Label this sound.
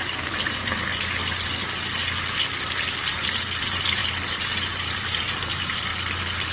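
water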